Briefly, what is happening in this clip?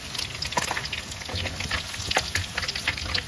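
Chicken wings deep-frying in oil in a steel wok on full heat, a steady crackling sizzle with scattered sharper pops.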